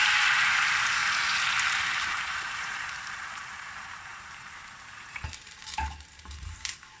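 Liver-pancake batter sizzling as it is poured into a hot, oiled cast-iron frying pan; the sizzle is loud at first and dies down steadily over about six seconds. A few light knocks near the end.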